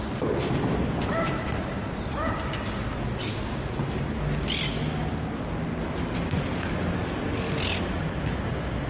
People playing basketball below me in the park on a Saturday morning, while the birds (parakeets and pigeons) behind me eat grains that somebody gave them. In the second half of the recording you can hear a man pushing a shopping trolley of empty bottles along the pavement to the recycling bank, then dropping them in.
Recorded with ZOOM H4n.